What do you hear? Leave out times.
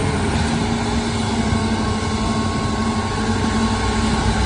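Heavy diesel engines of a Hitachi excavator and a stuck dump truck running and revving under load, their low note rising and falling.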